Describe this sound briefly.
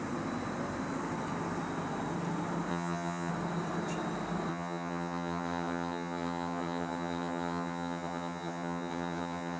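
Paint spray booth's ventilation and extraction fans running: a steady rush of air with a low hum and a thin high whine.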